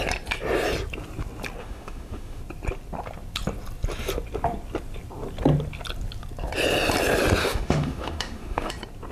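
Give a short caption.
Close-miked eating of jjajang ramen noodles.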